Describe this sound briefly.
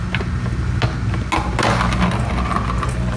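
Petstages Invironment Nature Track cat toy clicking and rattling as a kitten bats at it: scattered sharp clicks of the plastic ball and track.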